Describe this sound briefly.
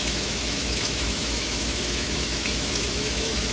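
Onion, bell pepper, squash and garlic sautéing in a pot, sizzling steadily and quietly.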